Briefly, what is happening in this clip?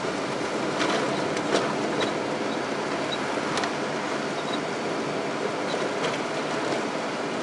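Steady road and engine noise inside a moving car's cabin, with a few light clicks scattered through it.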